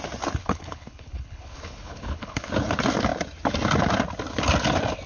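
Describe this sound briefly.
A large cardboard box being handled and tipped over, with a pile of small cardboard phone boxes tumbling out and knocking together onto the ground.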